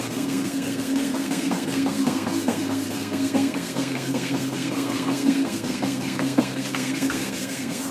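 Hand sanding of a painted tractor panel with 1200-grit sandpaper on a sanding block: color sanding the paint, a steady back-and-forth rubbing rasp. A steady low hum runs underneath, and both cut off abruptly near the end.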